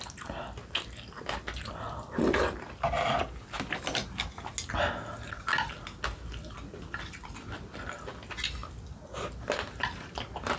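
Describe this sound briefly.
Close-miked eating sounds: irregular chewing and biting of kimchi and rice soup, with a spoon and chopsticks clinking against an earthenware bowl and plates.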